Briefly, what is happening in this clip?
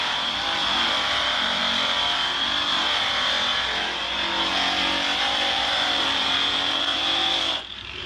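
Makita rotary polisher with an orange buff running loud and steady, a high motor whine over a lower note that wavers as the buff is worked across aluminum diamond plate with brown rouge.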